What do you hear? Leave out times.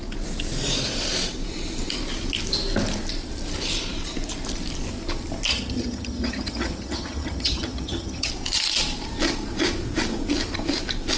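Close-up eating sounds: chewing mouthfuls of rice and beef innards eaten by hand, with many short clicks, lip smacks and crunchy bites throughout.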